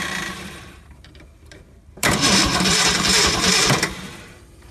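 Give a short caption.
1969 AMC AMX V8 being started over and over.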